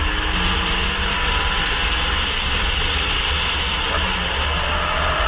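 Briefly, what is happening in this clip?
Wind buffeting and road noise on an exterior camera mounted beside the front wheel of a Renault Mégane RS driven at speed on track. Under the steady, heavy low rumble the engine is faintly heard rising and falling in pitch.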